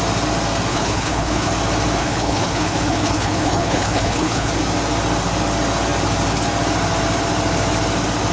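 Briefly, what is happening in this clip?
MTZ 1025.3 tractor's four-cylinder diesel engine running steadily under load while pulling a two-shank subsoiler through the soil, heard from inside the cab.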